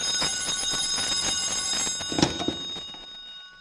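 A telephone bell ringing with a steady metallic ring. About two and a half seconds in there is a short knock, and the ringing then fades away.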